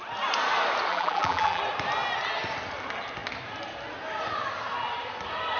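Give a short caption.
Live basketball game sound in a gym: a busy blend of crowd and player voices with a basketball bouncing on the hardwood and scattered short impacts.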